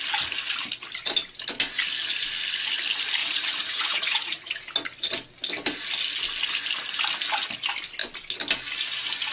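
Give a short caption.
Water running steadily from a tap.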